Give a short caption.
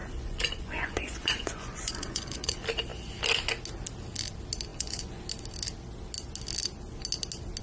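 Long pointed acrylic nails tapping and scratching on a clear container of colored pencils, with the pencils clicking against one another.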